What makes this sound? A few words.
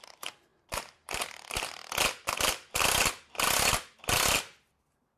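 impact wrench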